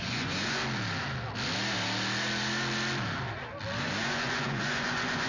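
Demolition derby car's V8 engine revving hard, climbing three times and held at high revs in between before dropping back.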